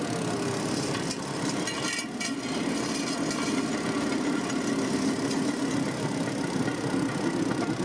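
Small engine of a motorised railcart running under throttle as the cart rolls along the rails. A brief clatter of wheels comes about two seconds in as it crosses the level crossing.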